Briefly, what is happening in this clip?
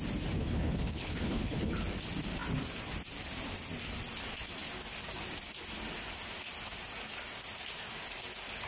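Heavy rain falling steadily.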